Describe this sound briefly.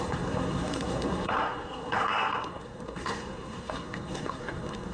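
Diced zucchini being tipped from a bowl into a pot of simmering soup: light clinks and scrapes of kitchenware against the bowl and the pot.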